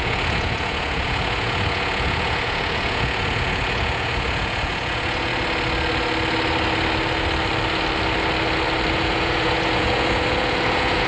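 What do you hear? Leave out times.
Motor of a slow-pull test rig running steadily while it pulls a rescue toboggan end to end.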